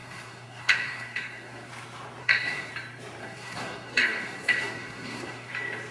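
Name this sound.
weight stack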